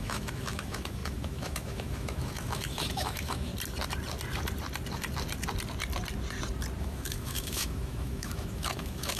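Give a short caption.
Golden snub-nosed monkey picking at and eating a peeled orange: quiet, irregular small clicks of peel and pulp tearing and of chewing.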